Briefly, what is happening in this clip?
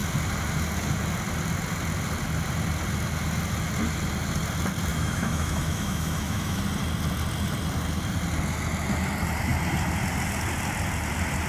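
Kubota DC-108X combine harvester running steadily while harvesting maize.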